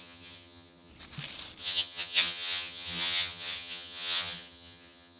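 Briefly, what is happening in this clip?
Radish greens rustling, snapping and tearing as the tough outer stalks are stripped off the bunch by hand, in irregular bursts.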